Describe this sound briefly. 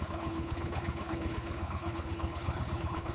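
An engine idling steadily, with an even, rapid beat and a constant hum that do not change.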